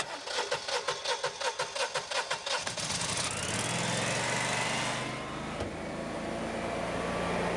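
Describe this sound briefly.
17 kW Honeywell standby generator starting cold at −24 °C, with its block heater and battery blanket in use.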